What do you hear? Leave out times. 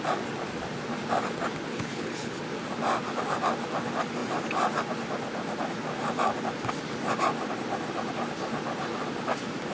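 Noodler's Tripletail fountain pen writing cursive on lined paper with the nib turned over (reverse writing): faint, irregular scratching of short pen strokes.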